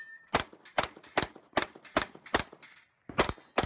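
A .38 Super compensated race pistol firing a rapid string of about ten shots at steel plates, with a short pause a little after three seconds. Several shots are followed by the ringing ding of a struck steel plate.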